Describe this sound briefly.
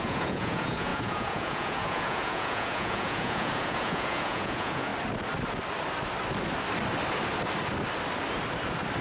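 Sea waves washing and breaking under steady wind noise on the microphone, an even rushing that does not let up.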